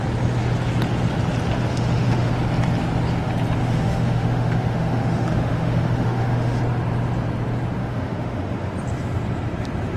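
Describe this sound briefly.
Road traffic: a steady low hum.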